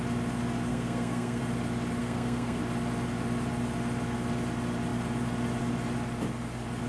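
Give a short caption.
Steady low machine hum made of several fixed tones, unchanging throughout.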